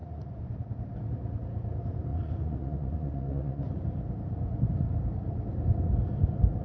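Approaching CSX intermodal freight train led by GE diesel locomotives: a steady low rumble with a faint steady tone, growing gradually louder.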